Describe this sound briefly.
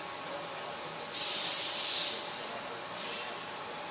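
Amada LC 2415 Alpha III CO2 laser cutting machine running with a steady hum, broken by loud hissing blasts from the cutting head.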